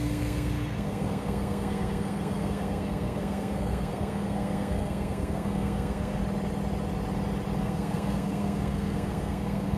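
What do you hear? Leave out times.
Steady machinery drone with a constant low hum on a tanker's deck, from the ship's machinery and the working deck crane.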